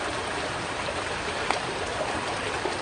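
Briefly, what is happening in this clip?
Shallow forest stream running over rocks: a steady rushing.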